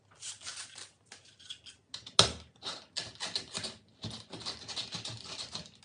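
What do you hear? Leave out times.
Soft rustling and tearing sounds.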